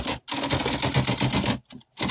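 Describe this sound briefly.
UNIS tbm de luxe manual portable typewriter being typed on: single keystrokes striking one at a time.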